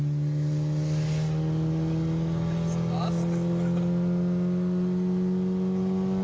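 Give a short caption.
Skoda Felicia 1.3 MPi four-cylinder engine, heard from inside the cabin while driving.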